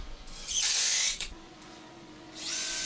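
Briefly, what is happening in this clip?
Cordless DeWalt drill/driver run in three short bursts, the last two with a steady motor whine, as screws go into 2x4 leg pieces.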